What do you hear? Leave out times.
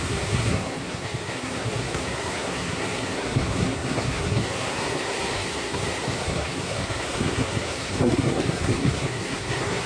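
Strong wind rushing through leafy trees, a steady hiss that slowly swells.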